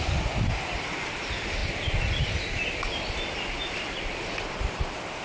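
Outdoor ambience: a steady hiss with irregular low rumbles and bumps on the microphone, and a few faint, short, high bird chirps in the middle.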